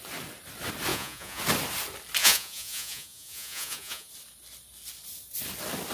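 Leafy twigs rustling as they are pulled by hand out of a woven plastic sack and dropped onto a plastic sheet, with the sack crinkling; irregular rustles, the loudest about two and a half seconds in.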